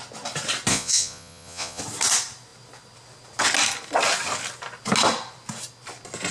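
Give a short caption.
Irregular knocks and clatters of a wooden box purse and a metal ruler being picked up, turned and set down on a craft desk, with a few sharper knocks among them and some paper rustling.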